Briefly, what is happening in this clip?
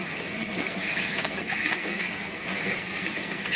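Freight train of covered hopper cars rolling steadily across a road crossing, a continuous rumble of wheels on rail.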